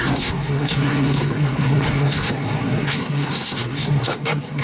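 Steady low hum of an idle mini vertical machining centre, with a scatter of short scrapes and clicks from work being handled around it, about one or two a second.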